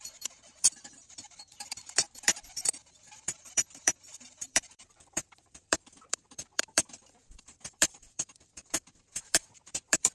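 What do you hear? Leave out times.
Hand hammer striking a steel billhook (aruval) blade on an anvil block during forging.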